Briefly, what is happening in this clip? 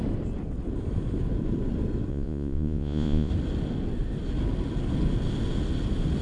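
Wind rushing over an action camera's microphone in tandem paraglider flight: a steady, low buffeting.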